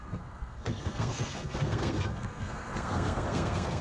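Wind buffeting the microphone, with a few sharp knocks of gear being handled.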